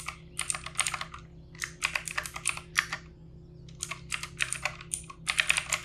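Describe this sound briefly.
Fast typing on a backlit computer keyboard.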